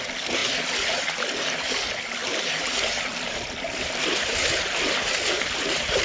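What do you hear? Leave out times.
Water splashing and churning as a hooked barramundi thrashes at the surface during the fight, going on and on and swelling and easing by turns.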